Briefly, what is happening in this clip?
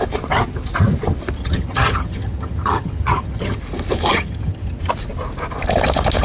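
Dog panting as it rolls and rubs its back in dry leaf litter, the leaves crackling and scratching in short irregular bursts.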